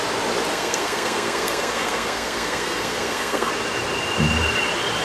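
Steady background hiss with a faint low hum, and a brief low hum of a voice about four and a half seconds in.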